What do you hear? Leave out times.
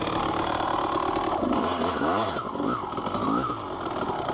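Honda CR250R single-cylinder two-stroke dirt bike engine running under load on a trail ride.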